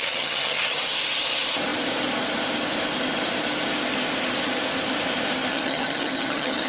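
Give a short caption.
Chicken, peppers and onions sizzling in a hot cast-iron pan.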